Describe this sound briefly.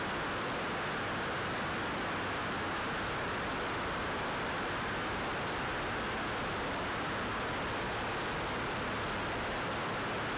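Evektor EV-97 Eurostar ultralight climbing out after takeoff: the engine and propeller drone steadily under loud, even rushing airflow noise on the tail-mounted camera's microphone.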